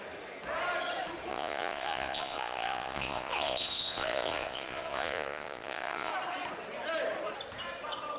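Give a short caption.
Basketball being dribbled on a gym floor, repeated bounces, with players' and spectators' voices.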